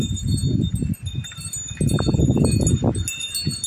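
Wind chimes ringing in a steady breeze, several high tones sounding and overlapping, recorded by a budget phone's microphone. Wind rumbles on the microphone in two gusts.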